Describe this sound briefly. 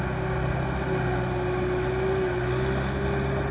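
Kubota M6040 tractor's diesel engine running steadily, with an even, slightly wavering hum.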